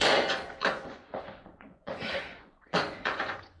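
Clothes dryer's metal top panel being handled and lifted: a sharp bang just after the start, smaller knocks and a brief scrape, and another bang near the end.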